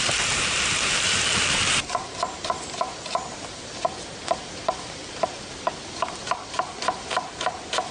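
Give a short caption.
Lamb meat and offal sizzling on a hot saj over a wood fire.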